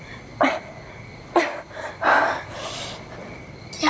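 A frightened woman whimpering and sobbing in short gasping cries, about a second apart, some dropping in pitch.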